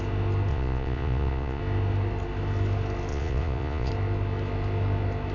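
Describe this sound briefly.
Steady low electrical hum made of several fixed tones, with a few faint light ticks over it.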